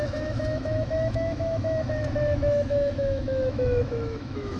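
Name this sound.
variometer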